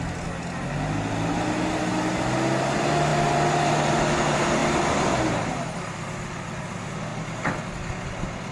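JCB backhoe loader's diesel engine running under load, its pitch rising slightly and holding, then dropping away about five and a half seconds in to a lower, rougher running.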